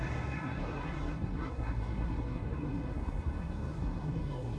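A vehicle horn blares for about a second near the start, followed by a couple of short toots. Under it runs the steady low rumble of engines in slow, heavy road traffic.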